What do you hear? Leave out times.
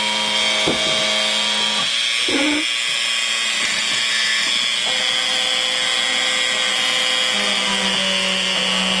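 Dremel rotary tool spinning at high speed with a steady high whine as the bit engraves into a wooden board, driven by a homemade CNC mill.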